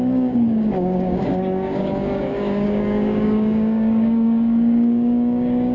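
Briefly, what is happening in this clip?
Citroën Saxo rally car engine heard from inside the cockpit, running hard at high revs and pulling up through the gears on a special stage.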